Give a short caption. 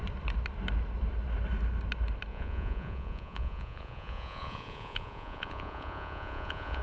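Motorcycle riding on wet city streets: low engine rumble with wind buffeting the microphone and tyre noise, its loudness rising and falling as the bike speeds up and slows, with scattered short ticks of raindrops.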